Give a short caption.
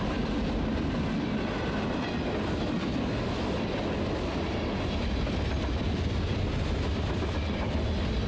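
Freight cars of a mixed manifest train rolling past at speed: a steady, loud rumble and clatter of steel wheels on the rails.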